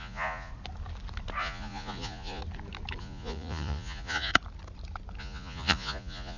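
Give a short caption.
A dog chewing a hard treat stick close to the microphone: irregular crunching clicks.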